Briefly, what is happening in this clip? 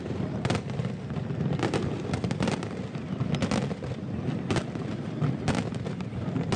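Aerial fireworks display.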